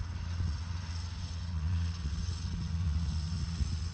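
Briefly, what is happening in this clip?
Case MXU 130 tractor's diesel engine running steadily under load as it drives across the field spreading fertiliser with a mounted spreader.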